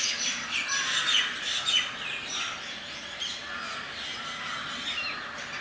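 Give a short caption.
A flock of rose-ringed parakeets calling: shrill squawks and chirps overlapping without pause.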